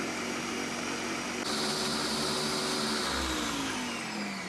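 Ninja countertop blender motor blending almonds and milk. It runs steadily, turns suddenly louder and harsher about two seconds in as the speed goes up, then its pitch slides steadily down as the motor winds down.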